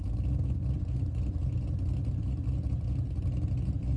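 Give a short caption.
Holden VY HSV's LS1 5.7-litre V8 with a 'Turbo Killer' camshaft, idling loud with an uneven, pulsing lope.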